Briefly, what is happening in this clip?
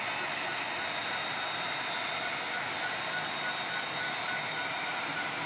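HO scale model freight train running on the layout: a steady rolling noise from the wheels on the track, with a faint hum from the running gear.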